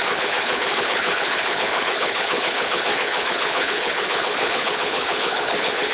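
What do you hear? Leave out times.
Sawmill machinery running: steady mechanical noise from the saws and feed rollers, with a few held tones that shift in pitch a couple of times as different machines come into hearing.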